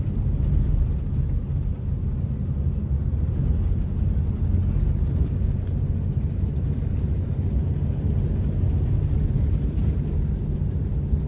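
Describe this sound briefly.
Steady low rumble of a vehicle driving slowly on a snow-packed road, heard from inside the cab: an engine drone mixed with tyre noise on the snow.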